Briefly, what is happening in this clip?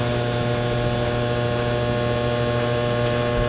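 Steady electrical mains hum: an unchanging low buzz with a stack of even overtones.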